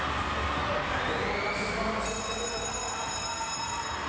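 Arena crowd cheering in a steady din. About two seconds in, a bell starts ringing and keeps going: the last-lap bell of a short track speed skating race.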